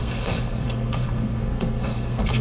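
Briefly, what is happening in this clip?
Irregular soft taps, clicks and brushing of hands striking and rubbing together during sign language.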